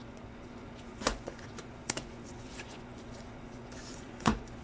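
Chrome baseball cards being flipped through by hand, the cards sliding and tapping against the stack in four short clicks spread across a few seconds, over a faint steady hum.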